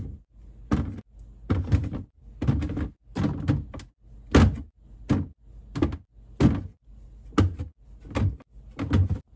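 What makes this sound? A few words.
water tap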